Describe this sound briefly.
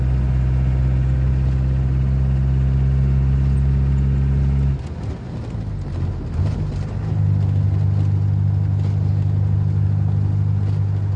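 Engine of a wooden-bodied songthaew pickup bus running steadily at cruising speed, with tyre and wind noise heard from inside the cab.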